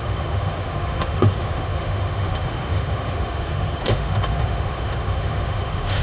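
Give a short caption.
Plastic packaging being cut with scissors and handled.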